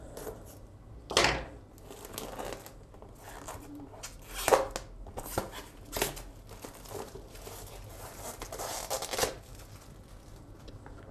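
Thin plastic shrink wrap being torn and peeled off a small cardboard box, crinkling in irregular bursts, with a sharp rip about a second in and a longer stretch of crinkling near the end.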